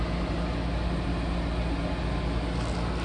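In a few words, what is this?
machine hum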